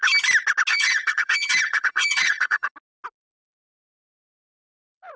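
Grey francolin calling: a fast run of short notes, each falling in pitch, for about three seconds, then stopping abruptly. After a pause comes a single falling note near the end.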